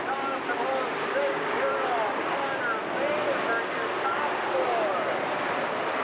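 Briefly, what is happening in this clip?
A field of dirt-track Sport Mod race cars racing, their V8 engines revving up and down in many overlapping rising and falling whines as the cars pass and go through the turns.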